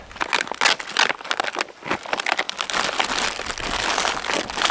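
Plastic food packaging crinkling and rustling as it is handled and unwrapped, with a few sharper crackles in the first second and a half.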